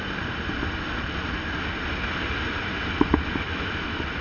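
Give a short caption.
Steady rush of wind and road noise on the microphone of a camera riding a fast bicycle descent, broken by scattered sharp clicks and knocks as it jolts over the road surface.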